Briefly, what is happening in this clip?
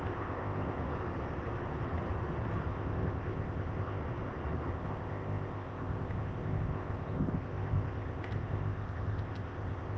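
Steady engine and tyre rumble heard from inside a vehicle's cabin, driving slowly over a snow-covered dirt road.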